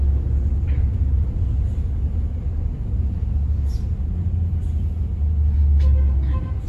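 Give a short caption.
A Mercedes-Benz OH 1526 NG coach's diesel engine and road noise heard from inside the cabin while driving: a steady low rumble.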